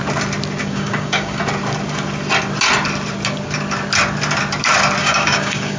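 Electrical wires being handled and a plastic wire nut twisted off a splice: small scattered clicks and ticks, the sharpest about two and a half and four and a half seconds in.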